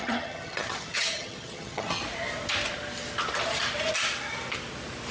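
Kitchen handling noises: about six brief rustles and soft knocks, spread roughly a second apart, as a stick of butter is unwrapped and put into a slow cooker lined with a plastic liner.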